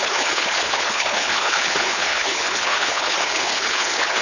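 Shallow stream rushing and splashing over rocks in a small cascade: a steady hiss of water that cuts off abruptly near the end.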